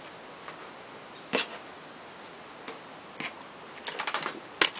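Hands handling and smoothing a fabric dog t-shirt on a cutting mat: a few short rustles and taps, one about one and a half seconds in and a cluster near the end.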